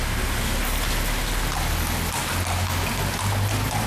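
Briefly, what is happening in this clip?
A horse's hooves clip-clopping on a paved street as it pulls a cart, over a steady low rumble.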